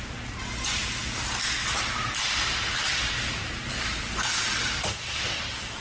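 Ice hockey skate blades scraping and carving on the ice in short strokes over the steady hum of an indoor rink, with one sharp clack of a stick or puck about four and a half seconds in.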